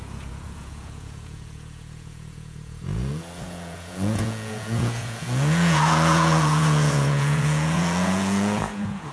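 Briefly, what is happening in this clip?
Hyundai i20 N's 1.6-litre turbocharged four-cylinder, in N mode, accelerating hard past the roadside.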